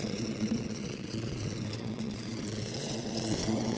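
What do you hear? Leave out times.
Engine of a DR Scout walk-behind brush mower, running steadily under load as it mows tall overgrown grass.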